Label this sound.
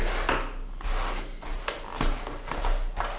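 cardboard packaging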